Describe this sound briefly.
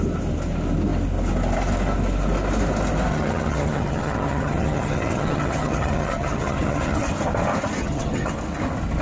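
Tractor diesel engines running steadily, with people talking over them.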